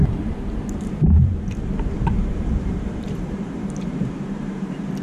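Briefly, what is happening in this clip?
Small eating and food-handling sounds as fried sand smelt are dipped in sriracha mayonnaise and eaten.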